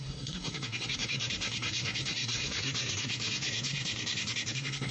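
Scratch-off lottery ticket being scratched: rapid, even back-and-forth strokes rubbing the latex coating off the card, starting about half a second in.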